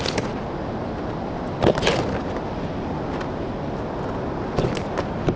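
Tape measure and pencil handled on an OSB panel: a few short scrapes and light knocks over steady background noise.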